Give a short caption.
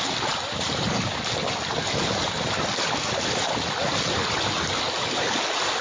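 Steady rushing of wind and flowing floodwater, with splashing from feet wading through shallow muddy water.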